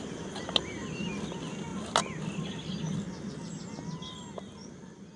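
Birds chirping and trilling over a steady background hiss, with two sharp clicks about a half and one and a half seconds in.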